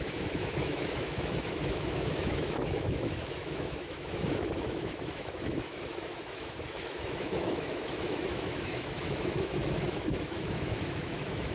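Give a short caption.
Thunderstorm downburst: heavy rain and gusting wind make a steady rushing noise, with gusts buffeting the microphone now and then.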